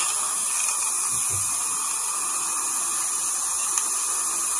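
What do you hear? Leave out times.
Steady hiss with a faint hum from dental suction running through a Nola dry-field system at the patient's mouth, with a few faint clicks.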